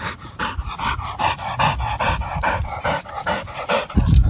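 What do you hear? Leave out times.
Labrador retriever panting in quick, rhythmic breaths after a run, the breaths growing louder as it comes close.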